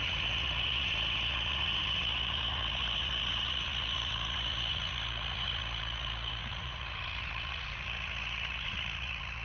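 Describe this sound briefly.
Massey Ferguson 265S tractor's diesel engine running steadily under load while pulling a tillage implement through the soil.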